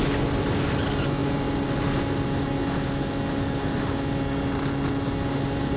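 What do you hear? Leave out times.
Electric RC airplane in flight heard from its onboard camera: the brushless motor (NTM 4248, 650 kV) and 11x8 propeller make a steady hum under heavy wind rush over the microphone.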